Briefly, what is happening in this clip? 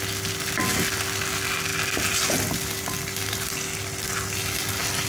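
Thick semolina halwa sizzling in ghee in a kadai as a spatula stirs and scrapes it, with a few sharp clicks of the spatula against the pan. The halwa is at the stage where it comes away from the sides of the pan, the sign that it is done.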